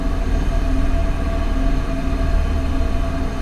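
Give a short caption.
Test recording of the noise radiated by a pipe wrapped in 1-inch Micro-Lok HP fiberglass insulation with mass-loaded vinyl jacketing: a steady low rumble with a faint hum. It starts abruptly just after a brief silence.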